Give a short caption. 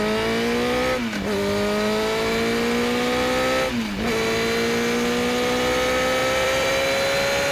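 Motorcycle engine heard from the bike itself, revving up through a gear.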